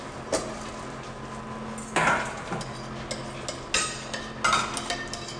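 Stainless-steel cookware clanking: a skillet and a mesh strainer knocking against a steel mixing bowl while the skillet's contents are poured through the strainer, about five sharp clanks spread out over a steady low hum.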